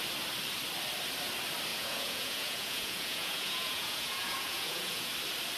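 Steady hissing room noise of an indoor animal exhibit hall, with faint distant voices.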